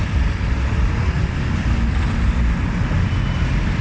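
Steady low rumble of street traffic outdoors, with wind on the microphone.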